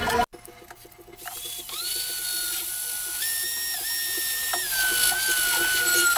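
High-pitched whine of a small electric motor, spinning up about a second in. Its pitch steps up and down, then sags slowly near the end.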